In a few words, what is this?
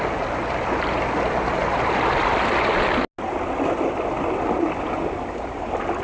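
sea waves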